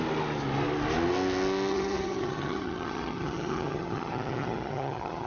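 Propeller-driven 125cc petrol engine (Hornet HE125) of a large RC Carbon Cub model plane running in flight, turning a 29-inch propeller. Its pitch dips just after the start, rises about a second in, then eases down and holds steady.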